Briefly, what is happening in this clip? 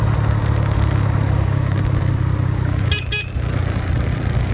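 Suzuki GS150 motorcycle's single-cylinder four-stroke engine running steadily under way.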